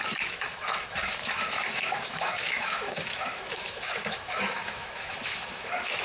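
Four-week-old puppies feeding at a bowl of milk on newspaper: a quick, irregular run of small clicks and rustles from lapping and paws.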